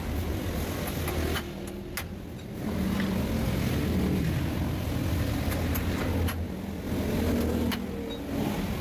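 Car engine running, its pitch rising and falling now and then.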